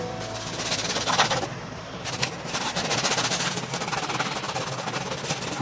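Rapid, steady scrubbing on textured car interior trim as the built-up dirt is cleaned off.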